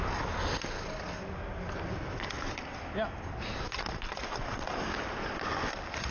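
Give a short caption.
Ice skates scraping and carving on the ice.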